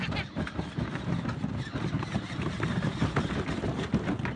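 Battery-powered Barbie Cadillac Power Wheels ride-on toy car driving, its electric drive motors running and its plastic wheels rattling and crunching over rough pavement and grass in a continuous rattling rumble.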